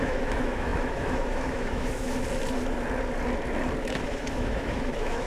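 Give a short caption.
Mountain bike rolling steadily over a dirt track: a continuous drone of tyres on the dirt, with a steady hum in it, and wind rumbling on the microphone.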